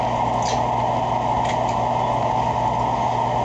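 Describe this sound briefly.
A man chewing a sausage muffin, with a few brief crinkles of its paper wrapper, over a steady background hum.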